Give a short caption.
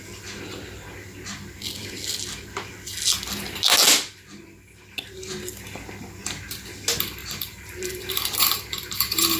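Black heavy tape being pulled off its roll in several short rips.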